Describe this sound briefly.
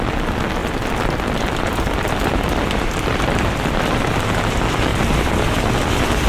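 Heavy rain pouring down on a wet city street and pavement, a dense steady hiss of drops on the surfaces and puddles.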